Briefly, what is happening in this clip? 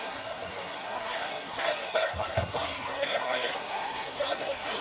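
Shouting voices calling out over the background hum of a busy sports hall during a kickboxing bout.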